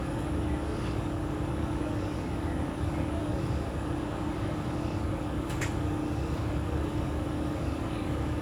Poznan, Jana III Sobieskiego housing estate - drycleaner’s
binaural recording. standing in front of a 24h drycleaner’s. conversations of the staff and radio choked by hum of commercial washing machines.
11 July 2014, ~22:00